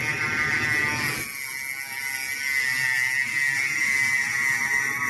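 Small cordless NeuMaster rotary tool running at a mid speed with a steady, high whine as its rotary file grinds metal out of the inside of an HY H17 spindle connector. The tone shifts about one and a half seconds in.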